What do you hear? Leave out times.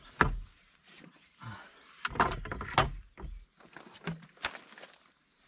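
Boat gear, the inflatable's benches among it, being handled and laid into a car boot.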